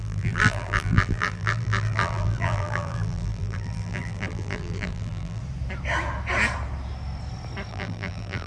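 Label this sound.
poultry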